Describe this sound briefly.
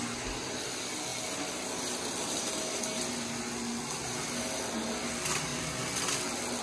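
Corded stick vacuum running steadily while pushed over carpet, a constant motor hum with the suction rush. A few brief clicks and rattles from the head.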